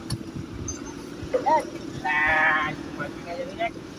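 A loud, drawn-out voiced call lasting just under a second, about two seconds in, over the steady low hum of the boat's engine running as it manoeuvres to dock. A few short, faint voice fragments come before it.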